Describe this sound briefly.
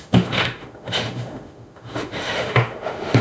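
A deck of tarot cards being shuffled by hand: scattered taps and slides of cards.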